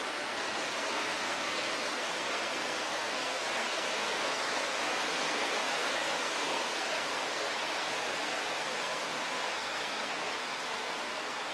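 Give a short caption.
Heavy rain falling, a steady hiss.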